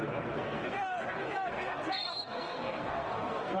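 Arena crowd chatter and voices on the court during an injury stoppage, with one short, high referee's whistle blast a little over two seconds in.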